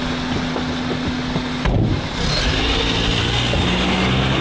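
Car engine idling, then a sharp thump about two seconds in, likely a car door shutting, after which the engine revs up as the car pulls away.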